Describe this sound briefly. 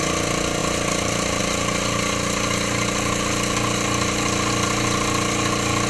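Benchtop laboratory vacuum pump running steadily, a constant motor hum drawing a water sample through a membrane filter on a filter flask.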